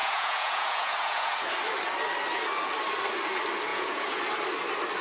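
Large arena crowd applauding and cheering in a long, steady ovation.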